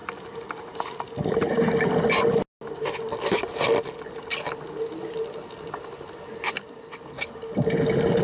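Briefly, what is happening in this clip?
Underwater scuba breathing.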